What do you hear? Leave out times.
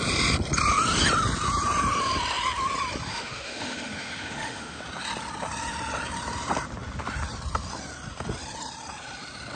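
Arrma Kraton 6S radio-controlled truck driving over loose gravel, its electric motor whining up and down in pitch with the throttle over the crunch and spray of its tyres in the stones.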